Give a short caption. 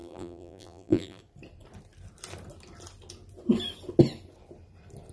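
A person eating: chewing and fingers handling fried food on a plate, with a few short sharp sounds standing out.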